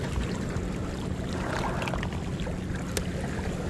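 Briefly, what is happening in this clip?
Steady low rumble of wind and water at a rocky shoreline.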